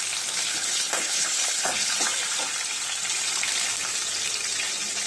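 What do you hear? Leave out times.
Curry leaves, green chillies and dals sizzling in hot oil in a stainless-steel kadai.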